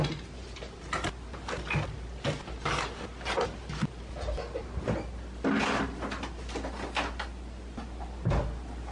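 Small cosmetics refrigerator being restocked: irregular light clicks and knocks of plastic bottles and jars set onto its shelves and door rack, with the fridge door being handled, and a sharper click about four seconds in and a duller thump near the end.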